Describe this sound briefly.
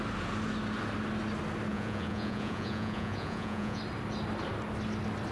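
Tugboat diesel engine running steadily, a low even hum, while it works a barge alongside a quay. Faint short chirps from small birds come and go over it.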